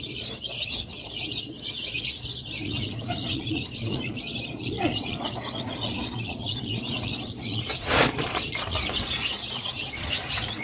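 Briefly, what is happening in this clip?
A brood of young chicks peeping continuously, many short high chirps overlapping in a dense chorus.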